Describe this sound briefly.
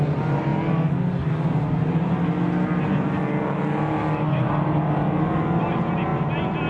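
Several Hot Rod racing cars' engines running hard together, their pitches rising and falling as the cars accelerate and lift off around the oval.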